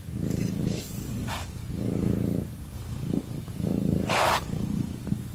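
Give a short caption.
Domestic cat purring steadily while having its chin and cheeks scratched.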